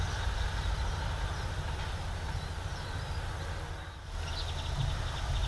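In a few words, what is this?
ambient rumble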